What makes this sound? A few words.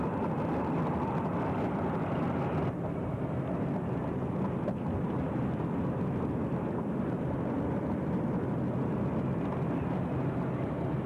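vehicle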